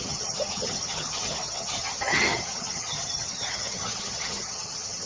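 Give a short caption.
Jindo puppies at play.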